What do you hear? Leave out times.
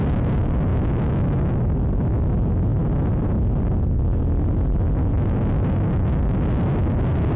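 Kawasaki KX250F motocross bike's four-stroke single-cylinder engine, heard from onboard at close range, running loud, its pitch rising and falling as the throttle opens and closes. Wind buffets the microphone.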